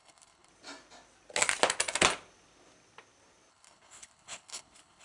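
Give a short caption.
A cardboard coin surprise box springing open.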